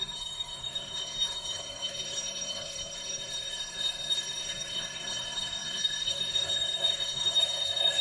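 A steady, high-pitched ringing drone of several held tones, an eerie soundscape in the manner of a horror score, with a faint pulsing lower tone beneath it. It grows a little louder toward the end.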